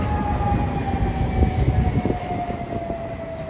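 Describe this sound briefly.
Metro do Porto light-rail train running past on its tracks.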